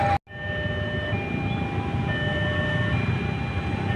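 A train's horn, several notes at once, is cut off abruptly a fraction of a second in. It gives way to a quieter steady rumble of background noise with faint tones that alternate in pitch about once a second.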